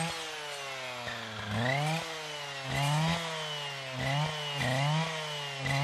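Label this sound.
brushcutter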